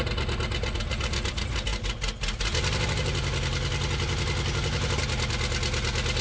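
Twin-turbo LS V8 idling just after start-up following a head gasket replacement. It runs unevenly for a moment about two seconds in, then settles into a steady idle that is running pretty decent.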